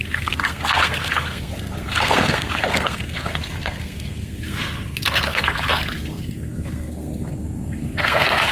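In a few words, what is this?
water splashing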